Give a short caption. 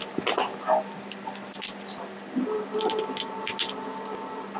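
Scattered short, sharp clicks and crackles.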